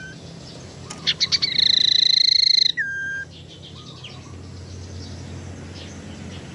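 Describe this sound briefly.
Common iora calling in separate bursts.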